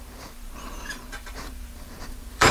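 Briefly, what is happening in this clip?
Hand tools and small metal parts of an Annovi Reverberi XMV pressure-washer pump head clicking and clattering on a workbench tray while the pump is being taken apart, with a few sharp knocks.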